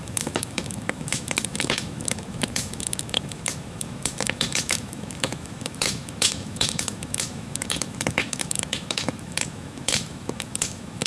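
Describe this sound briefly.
Wood fire crackling.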